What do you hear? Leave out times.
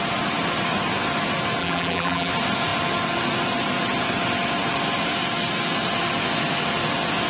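Loud, steady hum of corn wet-milling plant machinery: motors and pumps running with a few steady tones over a constant rush of noise.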